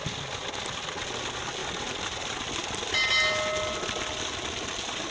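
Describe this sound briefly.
Spring water falling in a thin stream and splashing steadily into a shallow pool.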